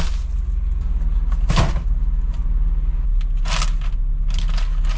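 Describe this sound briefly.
Shopping bags and boxes being loaded into a minivan: crinkling plastic packaging and about a dozen short knocks and thuds as items are set down, over a steady low hum.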